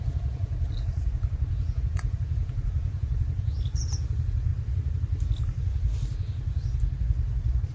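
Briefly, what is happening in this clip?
Rural outdoor ambience: a steady low rumble with scattered short bird chirps, a few at a time.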